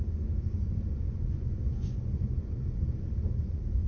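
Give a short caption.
Steady low rumble of car engines idling in stopped traffic, with a few brief faint clicks.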